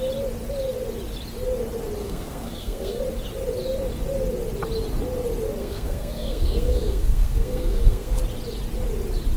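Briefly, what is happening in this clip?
Pigeons cooing in a long run of repeated low, rounded coos, with small songbirds chirping faintly in the dawn chorus.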